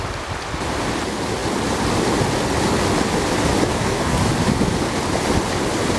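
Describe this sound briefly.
Creek waterfall plunging into its pool.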